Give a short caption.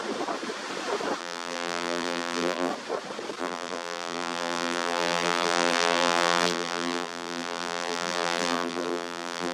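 Steady rush of Niagara Falls' water pouring over the brink and crashing below, with wind buffeting the microphone.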